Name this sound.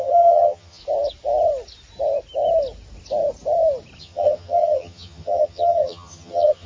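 dove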